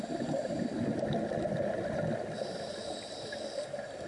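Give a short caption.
A scuba diver breathing through a regulator underwater.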